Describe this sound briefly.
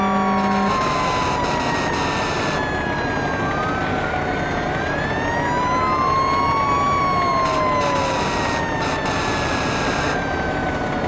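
Fire engine sirens wailing, at least two at once, their rising and falling tones crossing each other.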